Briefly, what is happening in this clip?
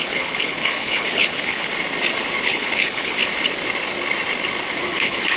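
Scissors snipping through a strand of long hair over near-silent room tone.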